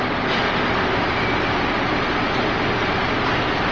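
YK circular vibrating screen running on test, its electric motor driving the exciter through V-belts: a loud, steady mechanical noise with a low hum running through it.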